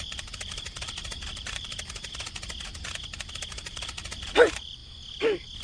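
Cricket-like insect chirping: a fast, steady clicking trill with a high buzz, broken near the end by two short, louder rising squeaks about a second apart.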